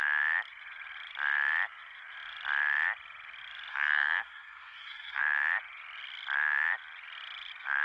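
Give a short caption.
A plains spadefoot calling over and over.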